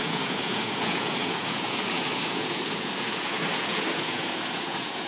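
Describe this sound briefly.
Water from a pump's discharge pipe gushing and splashing into a concrete tank: a steady rushing of water.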